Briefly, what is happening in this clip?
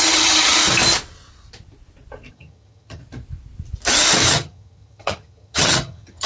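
Cordless drill driving deck screws into 2x6 lumber: a few short trigger pulses.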